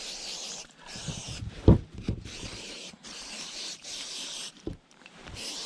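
Permethrin spray bottle hissing in repeated bursts of about a second each as a boot's outside is sprayed down. A single thump about one and a half seconds in.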